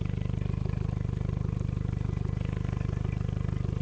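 Honda four-stroke outboard motor idling steadily, a low even engine note with a fast regular pulse.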